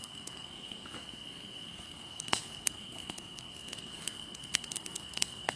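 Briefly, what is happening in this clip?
Teepee campfire of dry sticks, just lit and catching, crackling with irregular sharp pops and snaps. Behind it runs a steady high-pitched insect chorus, likely crickets.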